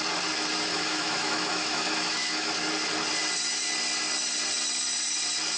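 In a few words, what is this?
band saw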